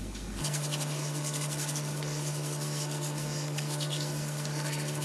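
Kitchen knife slicing through a raw fish fillet on a plastic cutting board: a run of quiet, irregular scratching and scraping strokes over a steady low hum.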